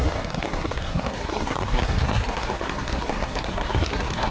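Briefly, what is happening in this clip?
Steady rain falling on wet pavement, with a low rumble of wind gusts on the microphone.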